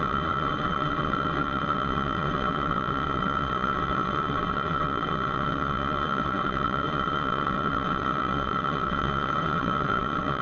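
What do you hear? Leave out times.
Aero L-29 Delfin's Motorlet M-701 turbojet running at a steady setting with a constant whine, the aircraft held stationary on the runway.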